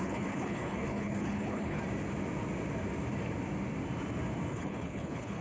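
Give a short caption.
Diesel locomotive running steadily at a station.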